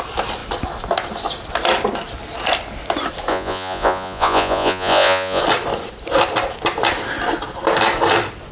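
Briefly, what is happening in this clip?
Handling noise from an electric unicycle's plastic shell as it is turned over and repositioned: an irregular series of clicks, knocks and short scrapes.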